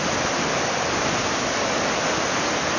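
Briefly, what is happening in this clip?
Steady rushing of a muddy flash-flood torrent.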